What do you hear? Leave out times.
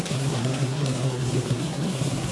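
Road noise heard from inside a car driving on a snow- and sleet-covered road: a steady engine hum under the hiss of tyres on slush.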